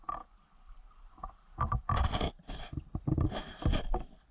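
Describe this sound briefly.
Water sloshing and splashing around a camera at the surface.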